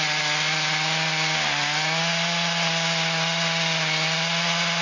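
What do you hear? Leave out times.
Stihl 661 two-stroke chainsaw on an Alaskan chainsaw mill, running at full throttle while ripping a slab lengthwise through an oak log.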